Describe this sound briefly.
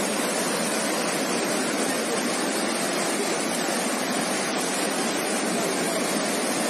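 The Meenachil River in flood: fast brown floodwater rushing with a steady, even sound.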